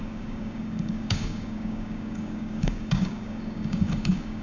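A few faint, scattered clicks from working a computer mouse and keyboard, over a low steady hum.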